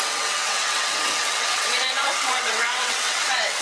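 Handheld hair dryer blowing steadily: a rushing of air with a thin, steady high whine from its motor.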